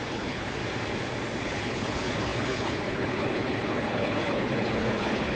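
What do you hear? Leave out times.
Long freight train of intermodal wagons hauled by an electric locomotive rolling past, a steady rumble of wheels on rail that grows louder throughout as it nears.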